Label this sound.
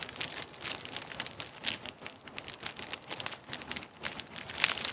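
plastic bag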